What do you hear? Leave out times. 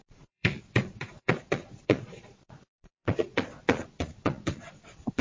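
Chalk tapping and scratching on a chalkboard as words are written.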